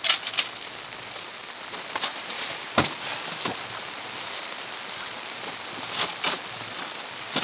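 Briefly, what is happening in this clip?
Steady rain falling.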